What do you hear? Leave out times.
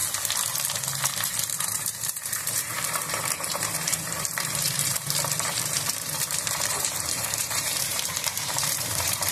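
Balls of mashed potato frying in shallow oil in an appe pan: a steady crackling sizzle, with light scraping as a spoon turns them over.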